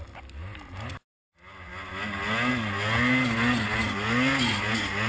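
Ski-Doo Freeride 850 turbo snowmobile's two-stroke engine, running at lower revs, cutting out briefly about a second in, then revving up and held high under heavy load, its pitch rising and falling as the sled ploughs through deep powder.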